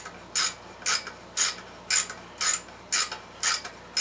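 Ratcheting tap wrench clicking in a short burst about twice a second as it is worked back and forth. It is turning an M6 helicoil tap into a drilled-out, stripped aluminum bolt hole on a Honda GCV160 mower engine.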